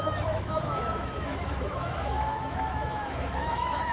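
Crowd of race runners and spectators, many voices overlapping in chatter and calls, over the footfalls of a large field of runners on the road.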